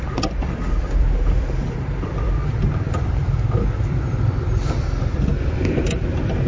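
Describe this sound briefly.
Clicks, knocks and small metallic rattles of hands and tools working at a car's accelerator pedal assembly under the dashboard, over a steady low rumble.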